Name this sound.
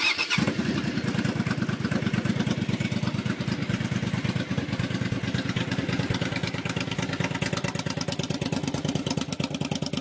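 motorcycle engine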